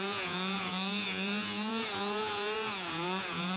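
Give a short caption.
Small two-stroke petrol engine of a large-scale RC buggy running hard, its revs rising and falling in quick, repeated blips of the throttle.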